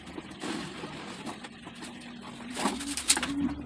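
A bird cooing, a low wavering call that repeats, mostly in the second half. Over it come a few sharp clicks and taps from a steel mesh grille being pressed into a plastic car bumper, with the loudest a little after three seconds in.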